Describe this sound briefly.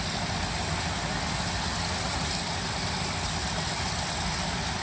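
Steam shovels running for a spark show, a steady, unbroken rush of steam and exhaust noise with a low rumble underneath as they throw showers of sparks from their stacks.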